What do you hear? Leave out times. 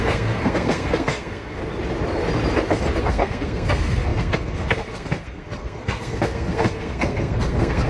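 Passenger express train running at speed, heard from inside a coach: a steady rumble with wheels clacking over the rail joints.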